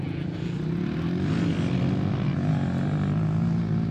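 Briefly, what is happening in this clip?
Dirt bike engine running and revving.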